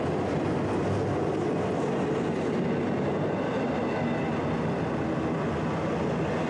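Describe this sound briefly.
Freight train of autorack cars passing close by: steel wheels rolling on the rails, loud and steady, with occasional clacks.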